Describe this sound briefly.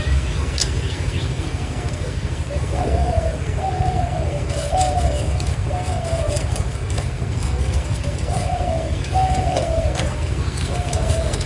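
Birds calling over and over in short cooing notes.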